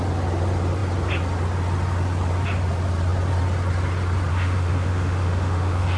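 A steady low engine drone that holds constant throughout, with short faint high chirps every second or so.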